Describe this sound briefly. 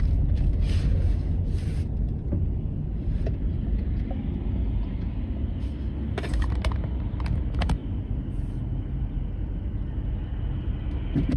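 Car driving slowly on a city street.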